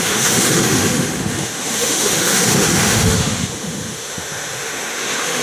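Sea waves washing onto a beach, the hiss swelling and falling back in about three surges.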